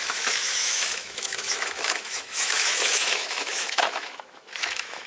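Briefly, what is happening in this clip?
Radio-controlled drift car (HPI Sprint 2 with brushless motor) driving on asphalt: its hard drift tyres hiss and the drivetrain whirs with ticking, growing louder and fading several times as the car comes near and moves away.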